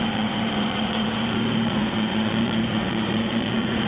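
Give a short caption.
Vehicle engine running steadily with road and cabin noise, heard from inside the vehicle on a rough gravel road: a constant low hum with a steady high whine above it.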